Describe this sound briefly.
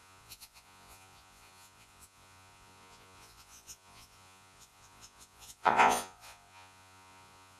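Small metal assembly parts and a T-handle hex key clicking and ticking as screws are driven into an aluminium channel-slider kit.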